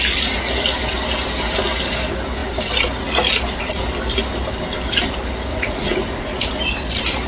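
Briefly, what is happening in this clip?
Kitchen tap running into a steel bowl of water spinach in a stainless steel sink, with splashing and small knocks and rustles as the stems are handled and rinsed.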